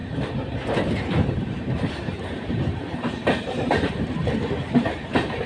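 Passenger express train running, its rumble broken by irregular clicks and knocks as the coach wheels pass over rail joints.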